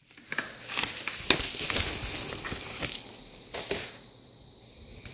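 A padded paper mailer envelope rustling and crinkling as it is handled, with a few light knocks; the sound quietens about three and a half seconds in.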